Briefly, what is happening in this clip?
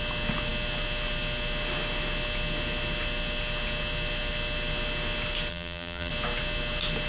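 Steady electrical hum and hiss.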